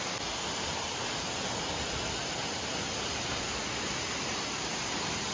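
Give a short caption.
Steady rushing of a waterfall pouring into a rocky pool, with water running over the stones below it.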